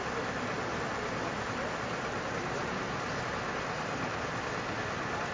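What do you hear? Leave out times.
Heavy diesel truck and transport equipment running steadily, with voices in the background.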